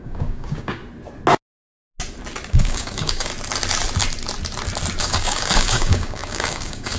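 A trading-card pack's plastic wrapper crinkling and tearing as it is opened by hand. The crinkling starts about two and a half seconds in, after a brief dropout to total silence.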